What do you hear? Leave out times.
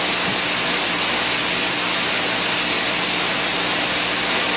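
Syringe assembly machine running: a steady, even rushing noise with faint steady hums underneath.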